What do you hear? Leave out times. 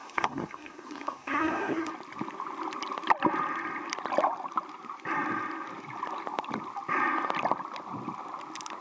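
Underwater sound picked up by a waterproof compact camera while snorkelling: water moving against the camera, with scattered clicks and crackles.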